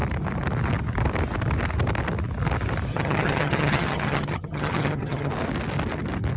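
Heavy wind buffeting on the microphone of a moving motorcycle, a steady low rumble with the bike's riding noise beneath it.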